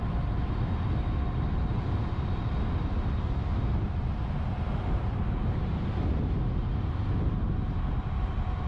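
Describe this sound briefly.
An electric motorcycle being ridden, with heavy wind rush on the microphone and the electric drive's steady two-tone whine, drifting slightly in pitch. It is held to light throttle because the motor or controller cuts out under hard throttle.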